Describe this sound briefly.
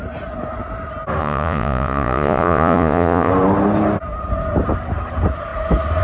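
Ford pickup truck drifting: the engine revs up in long climbs while the tires skid on pavement.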